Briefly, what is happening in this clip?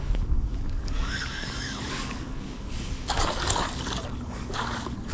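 Wind buffeting the microphone, with a few brief splashes as a small pike thrashes at the water's surface while being played in.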